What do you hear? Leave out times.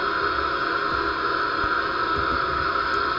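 A recorded steady mechanical drone, played over the lecture hall's speakers as the sound of today's irrigated cornfield landscape.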